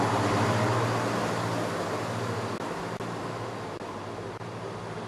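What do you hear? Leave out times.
Northern Class 170 Turbostar diesel multiple unit pulling away from the platform, its underfloor diesel engines running under power and wheels rolling on the rails.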